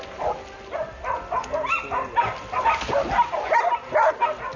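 A dog barking and yipping in quick, short barks, several a second, louder in the second half.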